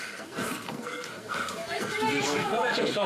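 Voices only: low chatter among onlookers, then a man's voice calling out louder in the second half.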